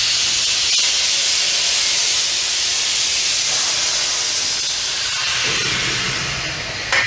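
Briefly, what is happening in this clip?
Steady hiss of compressed air venting from the Bert air-powered bumper jack's cylinder as its lever is put down and the jack lowers.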